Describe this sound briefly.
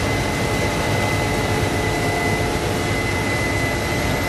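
Case IH Axial-Flow combine harvester running steadily as it cuts and threshes rice, a continuous engine and machinery drone with a steady high-pitched whine over it.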